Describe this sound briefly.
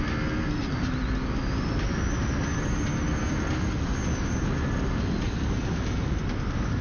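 KTM RC 390's single-cylinder engine running as the motorcycle cruises, its note holding mostly steady with small rises and falls, under a heavy rush of wind on the microphone.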